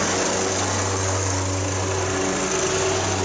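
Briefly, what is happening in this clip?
John Deere Z335E zero-turn riding mower with a rear bag collector running steadily under load, its engine note easing and swelling a few times as it works back and forth across the lawn.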